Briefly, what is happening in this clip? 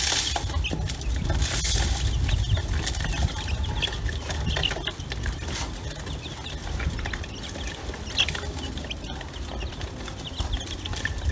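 Baby chicks and ducklings peeping softly in many short, high chirps while feeding from a metal bowl.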